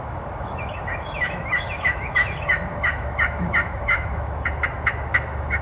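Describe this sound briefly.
Blackstone glass-over-walnut turkey pot call worked with a two-piece diamond wood striker, playing two long runs of turkey yelps. Each run speeds up and grows louder.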